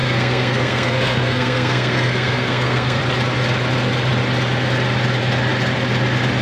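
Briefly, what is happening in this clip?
Steady low mechanical hum, unchanging throughout, over a constant background noise.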